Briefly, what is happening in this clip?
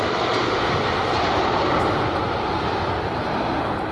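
Boeing 747-400 on landing approach, its turbofan engines giving a steady high whine over a rushing jet noise.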